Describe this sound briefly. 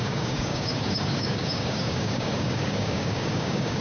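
Steady rush of a forest creek running over rocks, with a bird calling over it.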